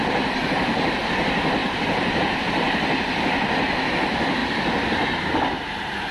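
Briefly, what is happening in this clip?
Indian Railways electric locomotive hauling LHB coaches through a station at high speed.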